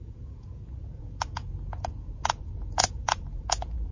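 Small sharp plastic clicks, about ten in an irregular run starting about one and a half seconds in, as a small plastic ampoule of test buffer is squeezed and handled over the tube of a home antigen test kit, over a low steady rumble.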